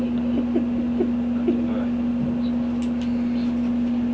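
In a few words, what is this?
hum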